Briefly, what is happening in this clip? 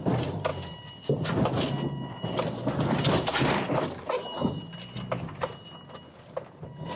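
An SUV driving over rough off-road ground: the engine working under load while the body and suspension knock and thump, with short high beeps coming on and off.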